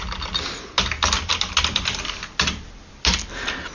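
Computer keyboard typing: a run of faint, irregularly spaced keystroke clicks.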